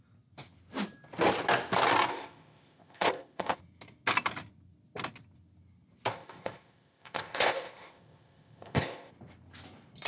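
A fork docking a raw pie crust in a glass pie dish: about a dozen irregular, short taps and scrapes as the tines prick through the dough and strike the dish. The crust is being pricked before blind baking.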